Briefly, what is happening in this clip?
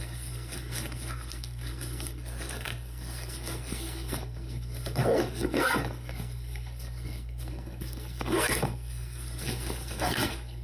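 Zipper and nylon fabric of a Viktos Upscale 2 sling bag being handled: a zipper pulled and cloth rustling.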